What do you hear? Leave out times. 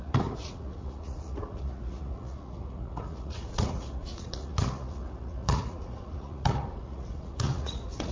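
A basketball bouncing on a concrete court.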